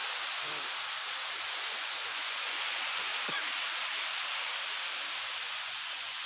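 Low sea surf breaking and washing up a sandy shore, heard as a steady hiss.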